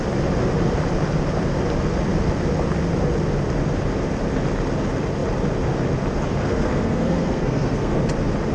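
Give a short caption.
Jeep driving steadily on a gravel dirt road: engine running at a constant speed under the rumble of tyres on gravel.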